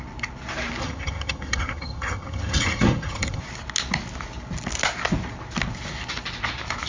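Glued cardstock being handled, moved and pressed on a wooden tabletop: soft paper rustling with a few sharp taps, the loudest about three seconds in and again about five seconds in.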